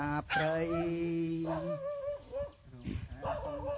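A voice chanting in Khmer, holding one long steady note from about half a second in, then sliding into a wavering, drawn-out note.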